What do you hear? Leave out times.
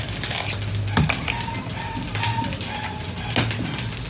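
Hand-twisted pepper mill grinding black pepper.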